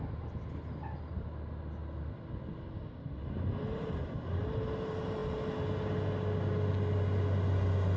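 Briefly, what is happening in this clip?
Diesel engines of heavy-haulage prime movers running as an oversize convoy drives past, with tyre and road noise.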